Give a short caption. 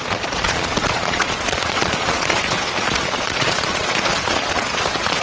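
Steady rain falling on a tent, heard from inside, with many single drops tapping the fabric.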